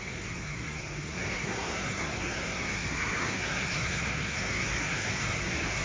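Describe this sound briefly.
Car wash equipment running: a steady low mechanical hum under an even hiss of spraying.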